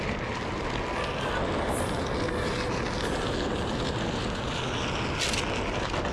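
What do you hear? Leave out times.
Steady road and wind noise of a Onewheel GT-S rolling over asphalt at riding speed, with wind buffeting the microphone.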